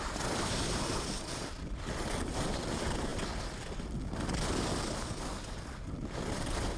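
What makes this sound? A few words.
skiing wind noise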